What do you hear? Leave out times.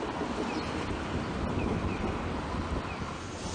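Steady city road-traffic noise from a wide avenue: a low rumble under an even hiss, with wind on the microphone.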